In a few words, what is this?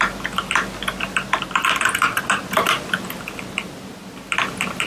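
keyboard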